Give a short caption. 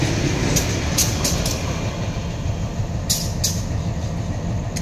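A train rolling past, its wheels clacking repeatedly over the rail joints.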